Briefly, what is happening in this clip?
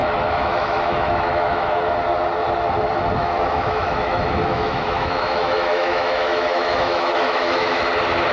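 Airliner engines running loudly and steadily: a continuous rushing noise with several steady tones held through it.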